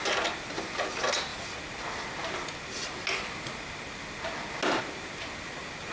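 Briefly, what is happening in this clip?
Scattered clicks and knocks as hands unplug a graphics card's power cable and work its rear bracket inside the metal case of a 2009 Mac Pro to free the card from its slot.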